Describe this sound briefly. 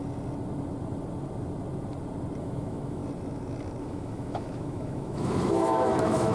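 Diesel freight locomotive rumbling low and steady as it creeps along with its cars.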